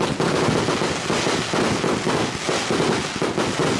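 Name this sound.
fireworks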